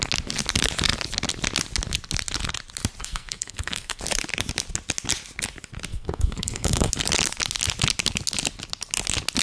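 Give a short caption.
A small printed paper packet wrapper being crinkled, rubbed and scratched by fingers very close to a microphone. It makes a dense, irregular run of sharp crackles and clicks.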